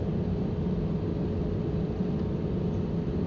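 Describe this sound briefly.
Airbus A320 cabin noise on approach, heard from a window seat over the wing: a steady low drone of engines and airflow, with a faint steady tone above it.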